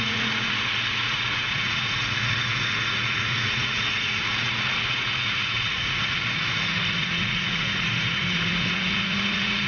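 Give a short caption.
Sport motorcycle at highway speed: a steady engine drone that slowly rises and falls in pitch, under a constant heavy rush of wind and road noise.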